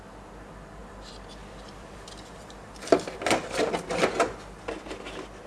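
Hands handling an action figure and its packaging as it is unboxed: a quiet stretch, then a run of clicks, scrapes and rustles starting about halfway in.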